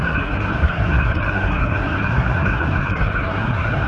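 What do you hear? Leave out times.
Steady rush of water from the Button Rock Dam outlet: a high-pressure jet shooting from the outlet works and crashing into the St. Vrain River, with the river's rapids churning below.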